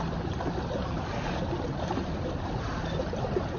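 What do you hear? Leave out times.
Hot water trickling from a samovar's tap into a small tea glass, over the steady rush of a stream.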